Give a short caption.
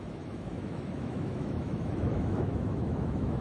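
Heavy rain and gusting wind in a thunderstorm, the wind buffeting the microphone.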